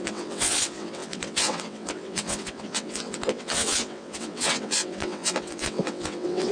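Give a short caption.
Plastic LEGO bricks clicking and clattering against each other and the wooden tabletop as they are picked through and pressed together: an irregular run of small sharp clicks.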